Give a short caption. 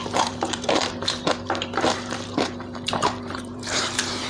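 A person chewing crunchy food close to the microphone.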